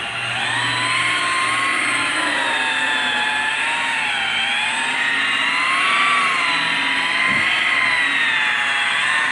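Electric rotary polisher with a Turbo buffing pad running while buffing car paint: a steady motor whine whose pitch rises and falls slightly.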